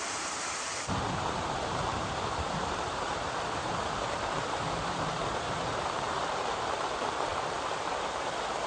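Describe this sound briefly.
Steady rain falling on tent and tarp fabric, a continuous hiss.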